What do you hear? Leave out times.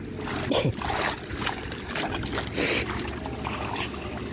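Hands sloshing and splashing in shallow muddy water, groping through mud and water hyacinth to hand-catch catfish.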